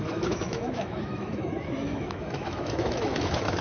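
Domestic flying pigeons cooing faintly in the background.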